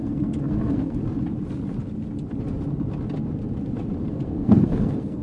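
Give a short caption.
A car driving on a gravel road, heard from inside the cabin.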